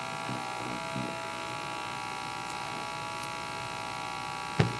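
Steady electrical buzz made of many even, unchanging tones, with a single short thump near the end.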